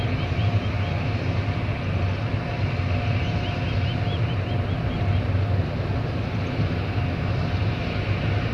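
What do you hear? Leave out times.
Steady low hum of a large cruise ship's engines and onboard machinery as the ship moves slowly past, with a few faint steady tones riding on top.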